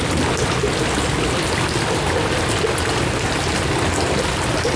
Rue de la Digue, Toulouse, France - bridge 1
circulation, water, birds, water droplet, dog barking, airplane